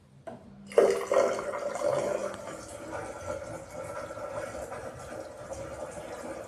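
A faucet turned on with a brief click, water gushing suddenly about half a second in and running steadily into the sink basin and down the drain through a newly replaced plastic P-trap, a flow test of the new trap for leaks.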